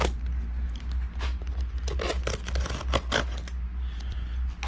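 A parcel's inner packaging and tape being cut and torn open, in a run of short, irregular scratchy strokes, over a low steady hum.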